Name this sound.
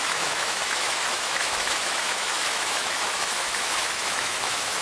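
fountain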